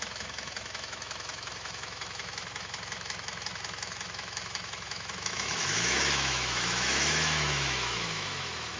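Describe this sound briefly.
Isuzu 4JJ1-TC four-cylinder turbo diesel running in the truck.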